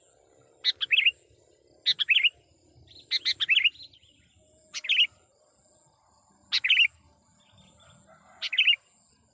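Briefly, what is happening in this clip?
Sooty-headed bulbul (kutilang) calling.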